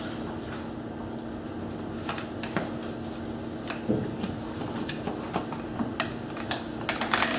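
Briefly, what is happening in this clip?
Several computer keyboards being typed on.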